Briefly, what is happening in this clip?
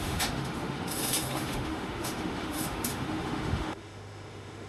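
Bangles clinking as they are handled on a rack: a few light, separate clinks over a steady room hum.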